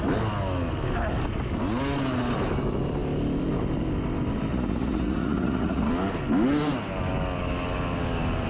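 Yamaha YZ250 two-stroke motocross bike being ridden, its engine revving up and dropping back again and again, with sharp blips of the throttle about two seconds in and again near seven seconds.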